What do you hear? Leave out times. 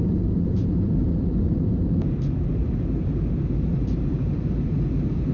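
Jet airliner cabin noise during the climb after takeoff: a loud, steady roar of the engines and rushing air, heard from a window seat beside the wing.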